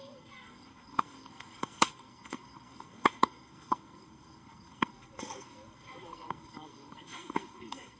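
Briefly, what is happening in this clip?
Tennis rally on a clay court: sharp pops of the ball coming off the rackets, singly and in quick pairs.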